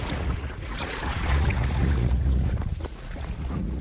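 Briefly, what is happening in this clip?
Wind buffeting the microphone, a heavy rumble throughout, with scattered scuffs and knocks as the camera moves and a catfish is landed on the rocky bank.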